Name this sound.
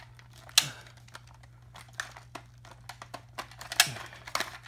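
toy blaster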